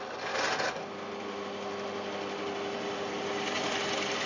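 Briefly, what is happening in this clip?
Parkside bench drill press running a Forstner bit, boring a hinge cup hole into a cabinet front. The motor starts abruptly with a steady hum.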